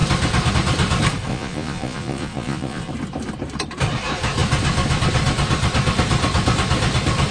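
Starter cranking the 1973 Plymouth Duster's 225 slant-six engine without it catching: a rapid, even chugging that softens about a second in, stops briefly near the middle, then cranks on again. The engine has sat unstarted for a couple of months and is slow to fire, short of fuel.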